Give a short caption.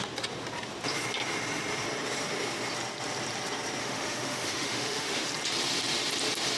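Kitchen work sounds.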